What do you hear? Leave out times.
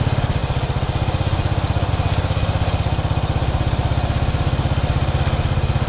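Motorcycle engine running steadily while riding, heard close up from on the bike, with road and wind noise.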